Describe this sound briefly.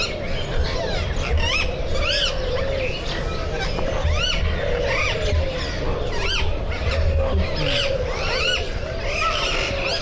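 A dense chorus of many birds chirping and calling at once, with quick overlapping chirps that rise and fall in pitch and never let up.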